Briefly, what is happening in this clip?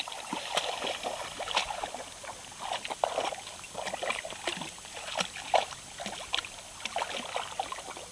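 A puppy wading and pawing in shallow water.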